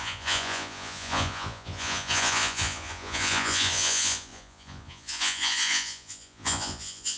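Metal tent poles clinking and scraping as they are handled and fitted together, with the tent's canvas rustling; a sharp click right at the start, then irregular short clatters with a brief lull past the middle.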